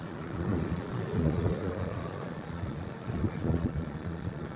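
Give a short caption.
Wind buffeting the microphone of a phone held on a moving motorcycle, over the motorcycle's engine running and passing road traffic.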